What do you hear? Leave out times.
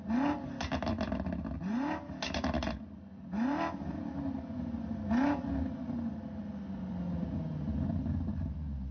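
BMW M5 Competition (F90) 4.4-litre twin-turbo V8 through a custom sport exhaust, free-revved while standing still in repeated quick blips. Each blip rises sharply and falls away, with pops and crackles as the revs drop.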